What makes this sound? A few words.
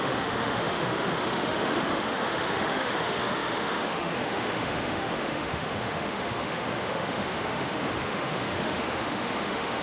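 ocean waves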